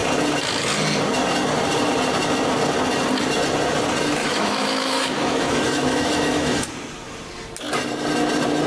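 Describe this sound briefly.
Drill press running with a steady motor hum while a center drill spots hole locations in a clamp-body bar.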